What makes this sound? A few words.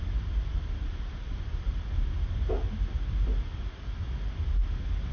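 background noise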